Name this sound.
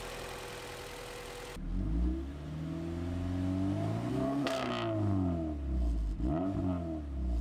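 car engine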